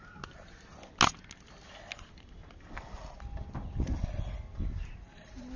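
Goat being hand-milked into a small steel tumbler: irregular squirting and handling noise, louder and rumbling in the second half, with one sharp clink about a second in.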